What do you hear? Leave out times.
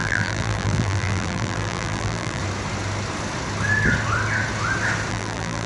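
A pile press machine's power unit running.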